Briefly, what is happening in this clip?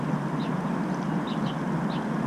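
Steady rush of water over a river riffle running fast.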